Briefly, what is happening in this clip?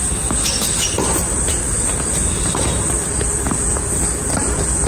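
Tennis balls being struck and bouncing on a court in a rally.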